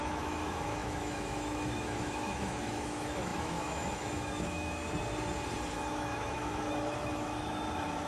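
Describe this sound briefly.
Neakasa cordless wet-dry vacuum floor washer running in wet mode over a tile floor, its suction motor and roller giving a steady rushing hiss with a high whine.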